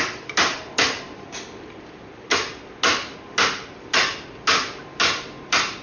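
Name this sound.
hammer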